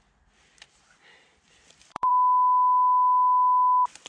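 Censor bleep: a loud, steady pure tone at about 1 kHz lasting about two seconds, starting about two seconds in and replacing all other sound while it lasts. Before it there is faint rustling in grass.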